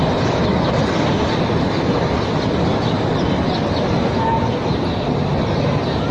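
Low-floor electric tram rolling away along its street track, heard as a steady rumble amid city street noise, with a few faint bird chirps.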